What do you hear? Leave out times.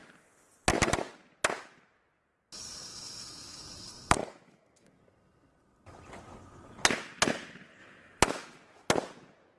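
Firecrackers going off one after another: about a dozen sharp bangs, each with a short echo, irregularly spaced and some in quick pairs.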